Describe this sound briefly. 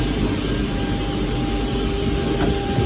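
Steady mechanical background rumble with a faint hum, and a few light knocks from cabinet drawers and doors being handled.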